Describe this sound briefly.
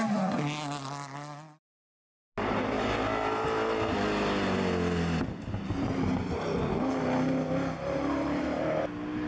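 Rally cars' engines revving hard in a series of short cuts, each one rising in pitch as the car accelerates and dropping at the gear changes.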